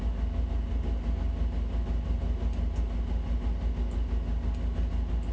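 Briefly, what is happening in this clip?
Tugboat's diesel engines running steadily: a loud, deep, even drone with a fast pulse and a few steady tones over it.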